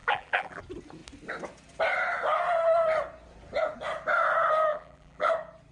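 A rooster crowing twice, each crow about a second long, with shorter calls before and after.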